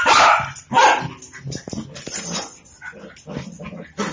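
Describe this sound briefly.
Dogs barking and yipping in bursts while a large dog and a small dog play-fight.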